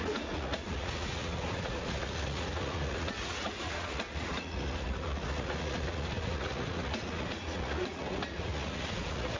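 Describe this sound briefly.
Freight train of covered hopper cars rolling past close by: a steady rumble of steel wheels on rail, with scattered clicks as the wheels pass over the track.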